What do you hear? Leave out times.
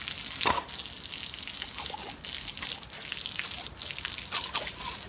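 A thin stream of water spraying and spattering onto wet pavement: a steady hiss with many small drips and splashes, broken up as a dog bites at the stream.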